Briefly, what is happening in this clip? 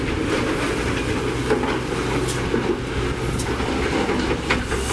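Diesel engines of a Doosan DX300LCA excavator and dump trucks running, with repeated knocks and clatter of rock as the bucket digs into a stone pile.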